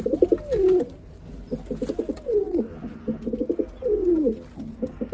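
Domestic pigeons cooing: a repeated coo phrase, a quick run of throbbing notes that ends in a falling note, heard several times.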